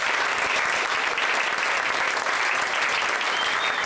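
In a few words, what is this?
audience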